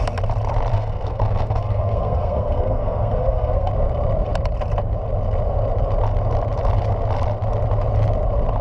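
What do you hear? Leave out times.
Mountain bike rolling along a dirt trail, heard from a handlebar-mounted camera: a steady loud rush of tyre and wind noise over a low rumble, with scattered knocks from bumps in the trail.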